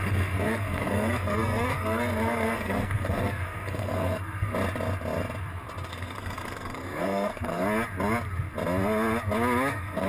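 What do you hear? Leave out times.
Dirt bike engine heard from the rider's helmet, repeatedly revving up and dropping back as the rider works the throttle through the gears, with brief off-throttle lulls.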